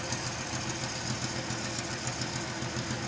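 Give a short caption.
Crawler-mounted mobile belt conveyor running, its engine giving a steady drone with a knocking clatter.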